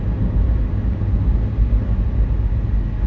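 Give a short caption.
Steady low rumble of a car cruising at highway speed, heard from inside the cabin: tyre, road and engine noise.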